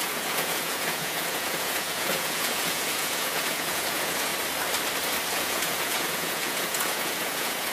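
Steady rain sound, an even hiss with faint scattered ticks of drops.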